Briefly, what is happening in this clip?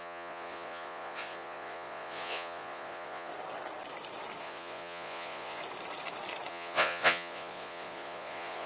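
Udon broth simmering in a pot with a steady bubbling that grows slowly louder, with sharp clicks and knocks now and then from utensils against the pot.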